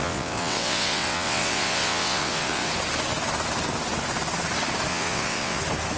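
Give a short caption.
Coast Guard MH-60 Jayhawk helicopter running, its turbine engines and rotor making a steady loud noise.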